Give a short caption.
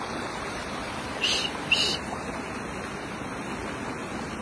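Shallow creek current flowing and rippling steadily.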